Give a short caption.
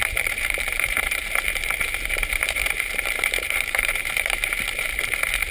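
Underwater reef ambience picked up by the submerged camera: a steady hiss with dense, irregular clicking and crackling throughout.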